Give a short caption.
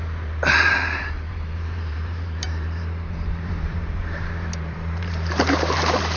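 Small boat's outboard motor idling steadily with a low hum.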